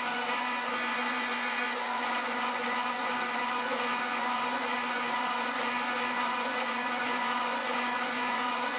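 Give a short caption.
CNC router spindle running at a steady high speed.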